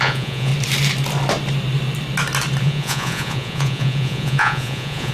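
A small jar being handled, with scattered light clicks and clinks at irregular intervals, over a steady low hum.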